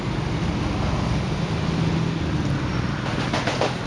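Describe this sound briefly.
Steady roadside traffic noise, a low rumble of passing vehicles including motorbikes, starting abruptly at the cut.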